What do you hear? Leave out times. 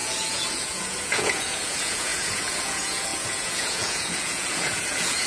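Onion-and-spice masala frying in oil in a metal pot, a steady hiss.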